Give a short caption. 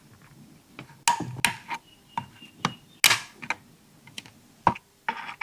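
Irregular sharp clicks and taps of pliers and small metal hardware on amplifier chassis wiring, ground lugs and nuts.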